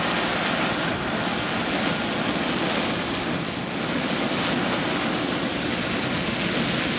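A large-scale RC Mi-24 helicopter's Pahl Taurus two-stage turbine and five-blade rotor run as the model sets down on its wheels. About six seconds in, the turbine's high whine starts to fall as it spools down after landing.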